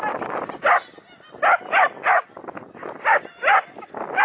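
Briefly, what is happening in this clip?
A dog barking again and again, in runs of quick short barks with brief pauses between them.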